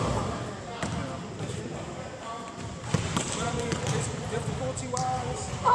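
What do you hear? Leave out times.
Basketballs bouncing on a hardwood gym floor, irregular thuds scattered throughout, with players' voices calling out over them.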